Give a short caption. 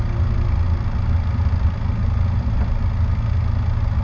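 Cockpit noise of a Diamond DA-40 single-engine light aircraft: the engine and propeller run with a steady low drone.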